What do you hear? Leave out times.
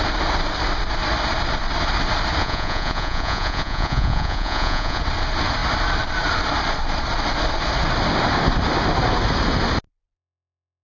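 Water rushing and splashing around a rider sliding down a water-coaster tube.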